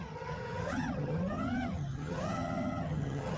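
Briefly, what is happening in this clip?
FPV quadcopter's brushless motors whining, the pitch swooping up and down sharply with each throttle punch. There is a dense rushing noise underneath.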